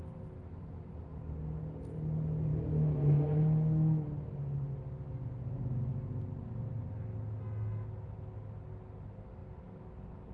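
Shuttle bus running along the road, heard from inside the cabin: a steady rumble with an engine note that swells about one and a half to three and a half seconds in, then drops in pitch and fades back.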